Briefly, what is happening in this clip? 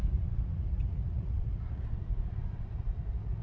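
Steady low road and tyre rumble inside the cabin of a moving Tesla Model X electric SUV, with no engine note.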